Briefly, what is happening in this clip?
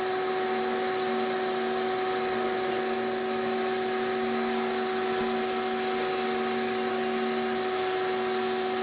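Shop vacuum running steadily: a constant motor whine over a rushing hiss, unchanging throughout.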